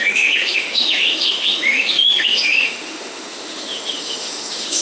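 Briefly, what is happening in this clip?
Many small birds chirping and singing over one another in a dense, high-pitched chorus of quick calls and trills.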